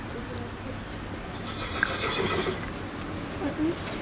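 A horse whinnies once, a high call of about a second that starts about one and a half seconds in.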